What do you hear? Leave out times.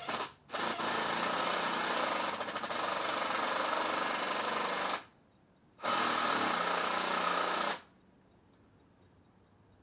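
Hammer drill boring into a concrete wall, likely for a handrail bracket's anchors: a few short blips on the trigger.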